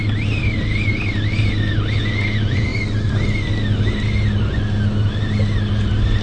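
Boat motor running steadily with a low hum, while a faint high whine wavers up and down in pitch above it.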